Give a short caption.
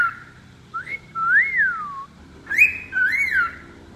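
Cockatiel calling.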